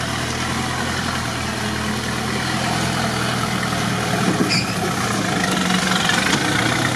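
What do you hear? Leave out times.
Off-road vehicle engine running and revving up and down, with a few short high squeaks.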